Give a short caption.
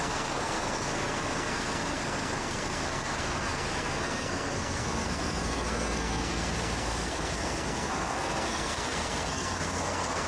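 Road and engine noise heard inside a moving car's cabin: a steady rush with a low rumble that swells a couple of times.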